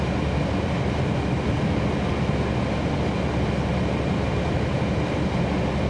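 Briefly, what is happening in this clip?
Interior sound of a NABI 40-SFW transit bus with its Cummins ISL9 straight-six diesel running.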